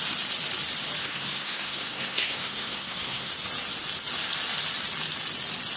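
Stuffed pomfret frying in hot oil in an iron kadhai, sizzling steadily.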